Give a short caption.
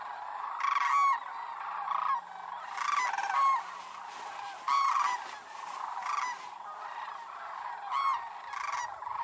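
Sandhill cranes calling.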